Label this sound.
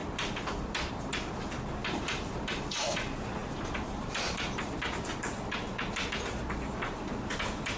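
clicks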